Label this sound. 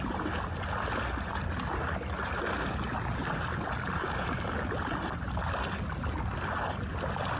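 water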